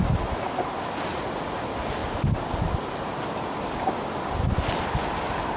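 Steady high-pitched insect chirring in a pine forest, with a few short low thumps, the loudest moments.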